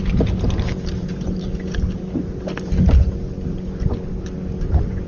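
A steady low motor hum, with scattered light clicks and knocks from a freshly landed bass being handled on the boat deck. One louder thump comes about three seconds in.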